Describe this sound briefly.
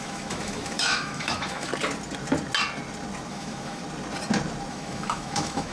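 Metal ladle and spoon clinking and scraping against a metal canning funnel, glass jar and enamel pot while ladling pickles and brine, about a dozen scattered sharp clinks.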